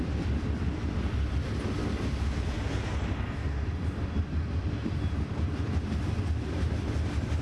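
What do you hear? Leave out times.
BNSF freight train's cars rolling past at close range.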